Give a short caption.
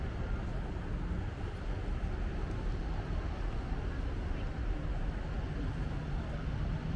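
Busy city square ambience: a steady traffic rumble with people talking.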